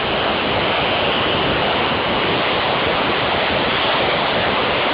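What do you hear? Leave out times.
Small model steam traction engine running on compressed air, giving a steady hiss with no separate exhaust beats.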